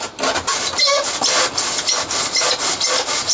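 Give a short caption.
Thin-bladed insulation saw cutting through a rigid foam pipe insulation section.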